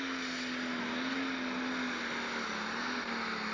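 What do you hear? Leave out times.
Pro Stock pulling tractor's turbocharged diesel engine running flat out under load as it drags the weight-transfer sled down the track. It makes a loud, steady engine note that sags slightly lower in pitch, over a dense rush of noise.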